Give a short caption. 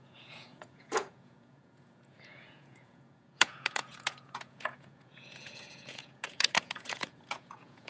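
Irregular sharp clicks and knocks, sometimes several in quick succession, with brief soft scraping noises between them.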